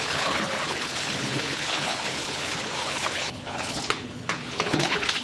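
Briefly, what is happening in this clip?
Tap water running and splashing in a sink as pork is rinsed to wash out its blood.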